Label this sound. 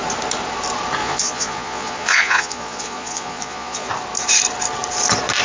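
model railcar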